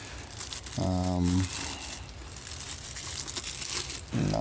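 Clear plastic wrap around a power inverter crinkling faintly as it is handled, with a short hummed voice sound about a second in.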